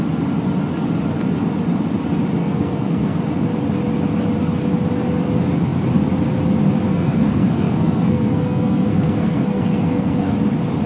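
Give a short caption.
Steady jet airliner cabin noise from the engines and rushing air, heard from a window seat over the wing while the plane flies low with its flaps extended.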